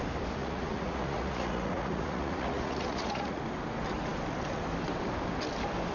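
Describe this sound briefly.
Steady city traffic and road noise heard from a moving bicycle.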